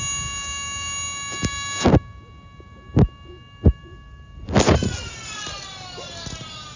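Federal Signal Model 2 electromechanical siren sounding a steady wail at full pitch, which cuts off abruptly about one and a half seconds in. A few loud knocks follow, then the siren winds down, its pitch falling slowly.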